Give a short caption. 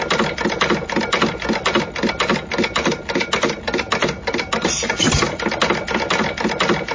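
A 1 1/2 HP Stover KE hit-and-miss engine running, with a fast, steady mechanical clicking as it coasts between power strokes.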